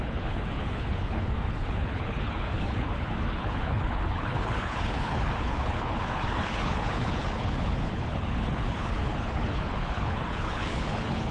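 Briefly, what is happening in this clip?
Car driving on a rain-wet road, heard from inside the cabin: a steady low rumble of the running car with the hiss of tyres on wet pavement. The hiss swells a few times along the way.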